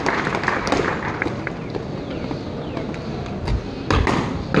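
Ceremonial parade boots of marching border guards stamping on a paved parade ground. One sharp stamp comes about a second in, then several close together near the end.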